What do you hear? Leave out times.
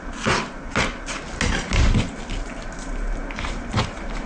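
Knife slicing an onion on a cutting board.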